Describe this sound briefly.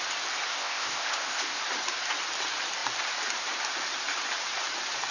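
Steady rain falling: a dense, even hiss with scattered sharper taps of individual drops.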